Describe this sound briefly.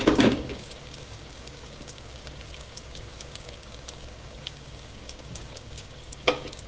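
Spring rolls deep-frying in very hot oil, a steady crackling sizzle.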